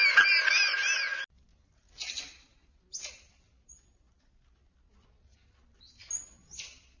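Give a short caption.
A baby's giggling laughter that cuts off suddenly.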